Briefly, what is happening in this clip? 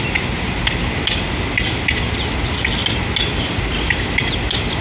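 Wild animal calls.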